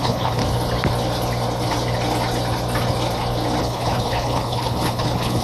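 Aquarium filter and pump running: a steady low hum under a constant trickle of water, with a couple of faint sharp clicks, one about a second in and one near the end.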